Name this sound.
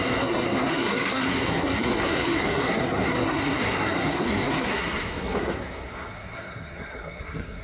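train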